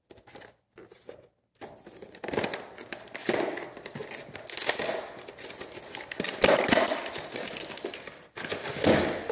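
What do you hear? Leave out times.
Plastic packaging crinkling and crumpling in irregular spells as a boxed battery pack is unwrapped and opened by hand.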